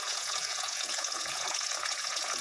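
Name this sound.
pouring water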